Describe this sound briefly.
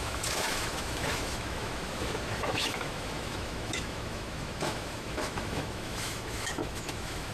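Irregular sharp knocks, clicks and rustles of camping gear being handled at a pack on leaf-littered ground, about a dozen in all.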